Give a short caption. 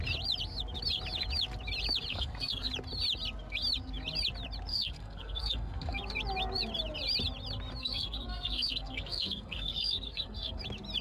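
A flock of young domestic chicken chicks peeping nonstop.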